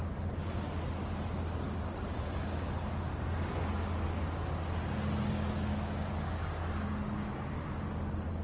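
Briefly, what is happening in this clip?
Wind buffeting the microphone over choppy open water, a steady rushing noise.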